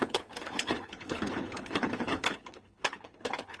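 Corrugated stainless steel flexible water heater connectors rattling and clicking against each other and their packaging as a handful is grabbed and pulled from a drawer: a dense run of metallic clicks, briefly easing about three seconds in.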